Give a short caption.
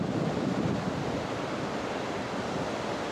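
Heavy ocean surf breaking on a rocky coast, a continuous roar of crashing waves and whitewater.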